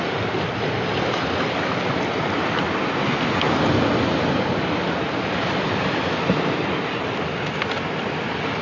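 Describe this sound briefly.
Sea water washing and lapping among shoreline boulders, a steady rushing wash of small waves.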